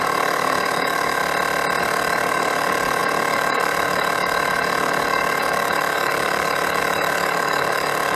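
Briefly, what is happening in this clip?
Ferrex battery-powered mini air compressor running steadily under load.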